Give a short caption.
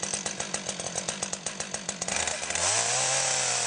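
Husqvarna 562 XP two-stroke chainsaw (just under 60 cc) idling with an even pulse.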